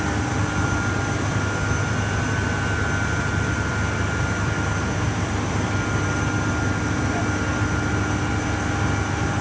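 Steady, loud drone of powerhouse machinery, with a deep hum and several constant tones over an even noise, unchanging throughout.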